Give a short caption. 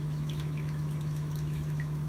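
A steady low hum with faint, scattered ticks over it.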